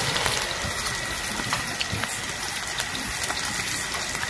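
Cauliflower pakoras deep-frying in hot oil in an iron kadai: a steady sizzle with faint scattered crackles.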